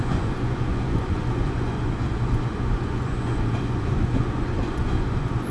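115-series electric train pulling away from the platform: a steady low rumble with a few faint clicks.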